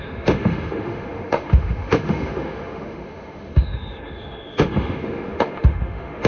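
Fireworks display: irregular sharp bangs of aerial shells bursting, several with a deep boom, with smaller pops between them.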